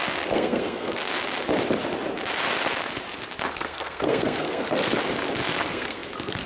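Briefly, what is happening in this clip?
Consumer aerial fireworks going off in rapid succession: a dense run of bangs and crackling bursts.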